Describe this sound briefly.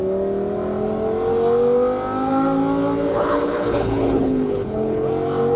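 Audi R8 GT's 5.2-litre V10, breathing through equal-length headers and a titanium exhaust, heard from inside the cabin under hard acceleration.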